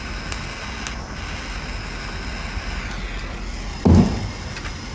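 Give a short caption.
Handheld propane torch hissing steadily as it heats the aluminium secondary clutch to ease out a pressed-in roller pin.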